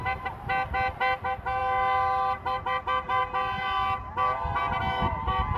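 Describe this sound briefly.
Car horns honking from passing traffic, drivers signalling support for the protest: a run of short toots and longer held blasts, several horns at different pitches overlapping, over the rumble of cars driving by.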